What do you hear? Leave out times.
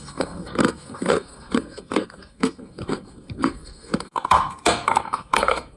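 Chalk being crunched close to the microphone: a dense, irregular run of sharp crunches and crackles.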